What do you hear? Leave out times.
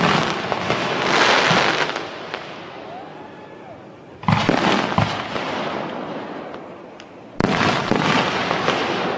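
Fireworks going off in volleys.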